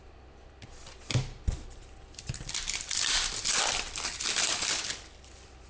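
Foil wrapper of a Panini Contenders football card pack being torn open and crinkled by hand, after a couple of soft knocks.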